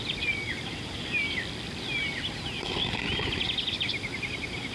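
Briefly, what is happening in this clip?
Several birds chirping and trilling, many short quick notes overlapping throughout, over a faint steady high tone.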